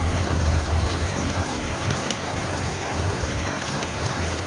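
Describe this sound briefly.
Steady rain falling on a surface, an even wash of sound dotted with many small drop ticks.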